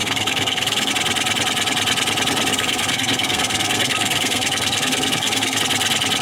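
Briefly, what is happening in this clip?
Spokeshave blade held in a roller honing guide, rubbed in quick back-and-forth strokes on a 6000-grit sharpening stone: a steady scraping hiss of steel on stone while the micro bevel is honed. A few clicks as the guide is set down open it, and a couple more as it is lifted off end it.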